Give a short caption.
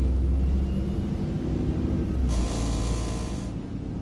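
Bus with a ZF automatic gearbox running under way, heard from inside: steady engine and road rumble, the engine note rising and dropping through gear changes.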